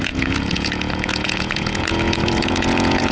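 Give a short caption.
Heavy rain spattering on the camera as dense, rapid ticking, over a Ducati Hypermotard's L-twin engine running under way.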